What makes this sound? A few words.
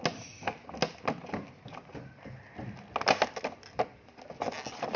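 plastic packaging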